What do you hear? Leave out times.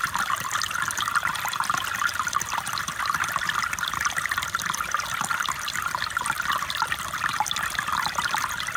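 Shallow woodland creek trickling steadily over stones.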